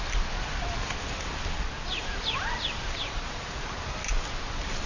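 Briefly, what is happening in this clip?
Hand pruners snipping the stems of a potted plant, a few sharp clicks spread out, over faint bird chirps in the background.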